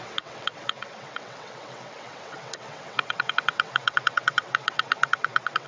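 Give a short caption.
Steel cleaver chopping on a wooden cutting board, mincing.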